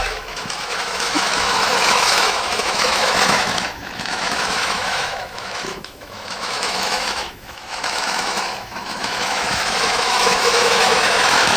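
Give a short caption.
Two-channel remote-control toy car driving forward and back over a carpet mat, its small electric motor and plastic gears whirring.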